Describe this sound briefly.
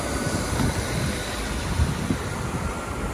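Street traffic: cars and vans driving past on a snow-covered road with a steady low engine rumble.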